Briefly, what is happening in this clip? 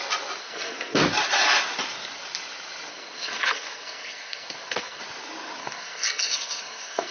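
Hands handling an empty wooden subwoofer enclosure.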